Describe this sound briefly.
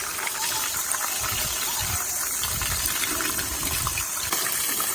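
Chicken coated in yellow spice paste deep-frying in hot oil in a frying pan.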